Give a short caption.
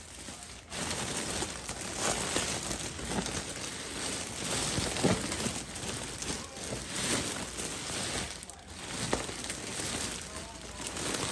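Large foil balloon crinkling and rustling in irregular bursts as a baby grabs, hugs and pushes it.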